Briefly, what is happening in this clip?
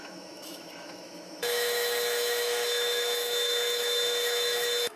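A milling machine's drill running and cutting into a metal plate.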